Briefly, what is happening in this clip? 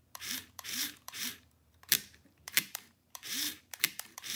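Small toy-car DC motors and a plastic gearbox whirring in a rapid series of short bursts, each spinning up and winding down, as the remote-control drive and steering are switched on and off. A few sharp clicks come in between.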